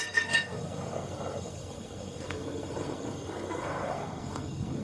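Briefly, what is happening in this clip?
Oxy-fuel cutting torch cutting through a steel bed-frame rail.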